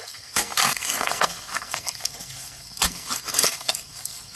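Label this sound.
knocking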